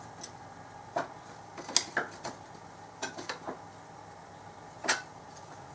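Short metallic clinks and knocks as cut metal lifting-lug plates are handled and set against a bench vise, coming in small clusters with the loudest near the end, over a steady low shop hum.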